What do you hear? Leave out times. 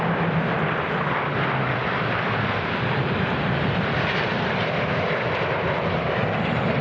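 Jet aircraft flying past in formation, with the steady rushing noise of their jet engines.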